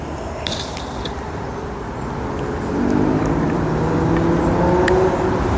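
A motor engine running in the background, growing louder and rising slightly in pitch from about two and a half seconds in, over a low steady rumble, with a single click about half a second in.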